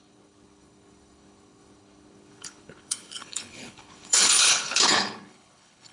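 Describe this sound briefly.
Hand tools and a steel clutch cable being handled on a scooter engine: scattered small metallic clicks and clinks.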